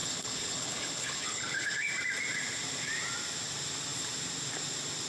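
A brief run of high, wavering chirping calls about a second in, lasting a second or so, over a steady background hiss, with a few faint clicks.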